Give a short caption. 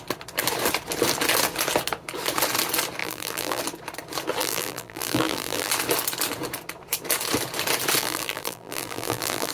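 Continuous crinkling and rustling of packaging and paper as snack packets are handled in a box and a booklet's pages are turned, in many small irregular crackles.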